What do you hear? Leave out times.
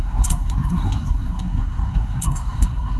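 Close-up mouth sounds of a person eating: scattered sharp clicks of chewing and lip smacking over a steady low rumble.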